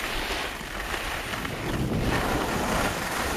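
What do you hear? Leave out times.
Wind rushing over the microphone of a camera carried downhill by a skier, mixed with the hiss of skis sliding over snow.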